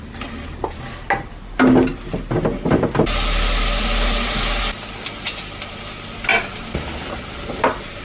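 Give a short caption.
Kitchen cooking sounds: roasted cauliflower is handled into a Moulinex Cookeo pot, with clatter and a few sharp knocks.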